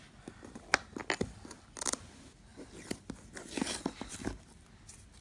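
Small handling noises: scattered light clicks, taps and short scrapes as a child fiddles with a wooden puzzle piece and plastic toy cars, busiest a little past the middle.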